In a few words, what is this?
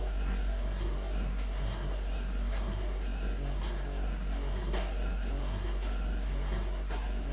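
footsteps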